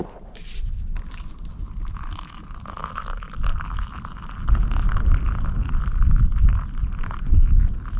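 Freshly boiled water poured from a Jetboil stove's cooking cup into a mug, a steady splashing trickle that stops suddenly near the end. A low rumble runs underneath from about halfway.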